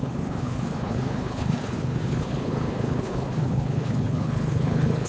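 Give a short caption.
A motor vehicle's engine running nearby.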